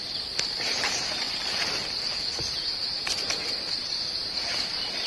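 Forest insects keeping up a steady high-pitched drone, with a few faint clicks and rustles as mushrooms are cut with a knife and handled.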